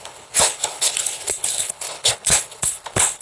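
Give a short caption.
Yellow slime being squeezed and pressed by hand, giving many sharp crackling pops and clicks.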